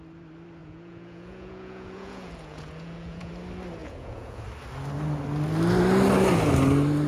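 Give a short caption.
Can-Am Maverick side-by-side's V-twin engine.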